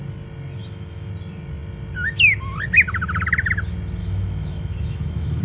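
White-rumped shama singing one phrase about two seconds in: a few loud swooping whistles, then a fast trill of short notes. A steady low rumble runs underneath.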